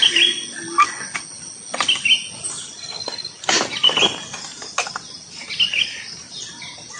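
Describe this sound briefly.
Small birds chirping and calling throughout, with short repeated high notes.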